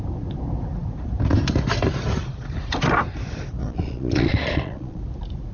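Pages of a glossy picture book being handled and turned: a few soft paper rustles and swishes, about one and a half, two and a half and four seconds in.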